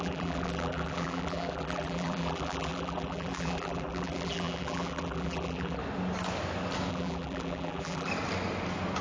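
Badminton play: sharp cracks of rackets hitting the shuttlecock every second or two at irregular spacing, with short squeaks of court shoes, over a steady low hum and the general noise of a reverberant sports hall.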